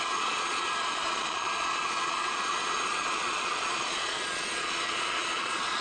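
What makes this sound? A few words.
heat gun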